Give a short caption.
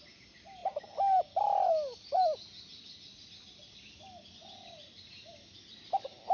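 Spotted dove (tekukur) cooing.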